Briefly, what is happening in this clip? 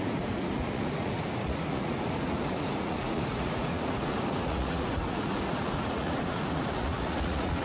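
River water rushing over rapids as a steady, full rushing noise.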